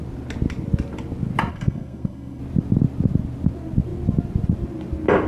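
A long metal spoon clinking and knocking against a tall glass as a snow cocktail is stirred, in irregular strokes that are loudest about two and a half seconds in and again near the end.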